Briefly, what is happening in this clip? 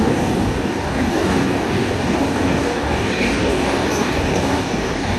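A train running past on the rails, with a long steady rumble of wheels on track.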